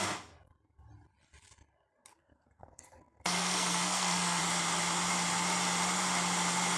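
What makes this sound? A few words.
blender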